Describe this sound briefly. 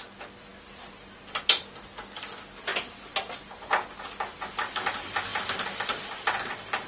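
Scattered clicks and light knocks of a tumble dryer door being fitted onto its hinge and fastened by hand.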